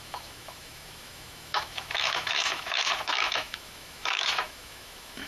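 Ratchet wrench clicking in short runs as it drives the bolts holding a plastic vacuum fuel pump onto a Briggs & Stratton engine. The clicking starts about two seconds in, with a last short run about four seconds in.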